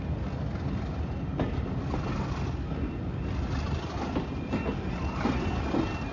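Train running along the line, heard from a carriage window: a steady low rumble with the wheels clicking over rail joints. About five seconds in, a level crossing's warning alarm starts, a high tone switching back and forth between two pitches.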